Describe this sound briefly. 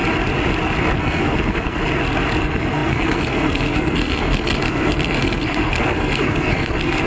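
Steady rush of wind and road rumble on a handlebar-mounted camera's microphone as a road bicycle rolls along a coarse asphalt road.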